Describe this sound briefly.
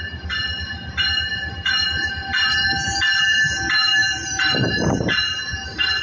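Metrolink commuter train pulling into a station cab car first.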